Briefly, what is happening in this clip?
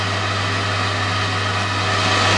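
Metal lathe running steadily while a hand-guided tracing tool turns an aluminium spinner.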